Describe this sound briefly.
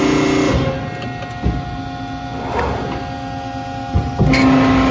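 Hydraulics of a 1996 Accurpress 175-ton CNC press brake working a bend cycle.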